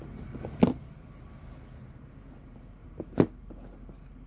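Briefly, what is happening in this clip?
Sharp plastic clicks from a small LED name badge being handled and pressed on its back.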